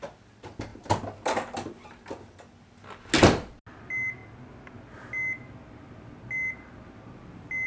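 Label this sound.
patient monitor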